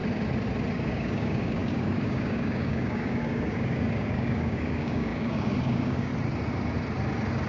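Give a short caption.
Steady engine noise of road traffic, with a motor idling close by as an even, low hum.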